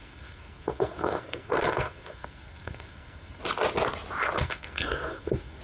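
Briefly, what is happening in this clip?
Handling noise: soft rustling of a cloth and scattered light clicks as a smartwatch with a metal link bracelet is set down and shifted about on a microfiber cloth.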